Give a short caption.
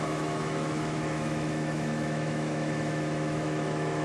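Outboard motor running steadily at high speed, pushing a boat along.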